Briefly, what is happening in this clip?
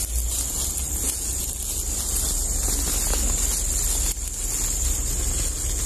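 Steady loud hiss with a few brief scrapes, as fern fronds brush against clothing, boots and hands while someone pushes through a dense fern thicket.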